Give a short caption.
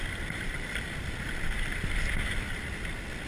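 Orbea Occam mountain bike ridden along a dry dirt and gravel trail: a steady high rattle from the tyres and bike, broken by many sharp knocks over bumps.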